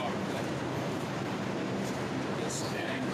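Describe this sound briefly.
Steady running noise inside a New York City subway car, with a low hum from the train's motors under it. Indistinct voices come and go over it.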